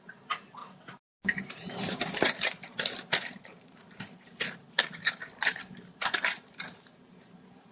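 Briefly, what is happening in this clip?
Thin plastic bag crinkling and rustling in short, irregular bursts as it is handled, with a faint steady low hum underneath.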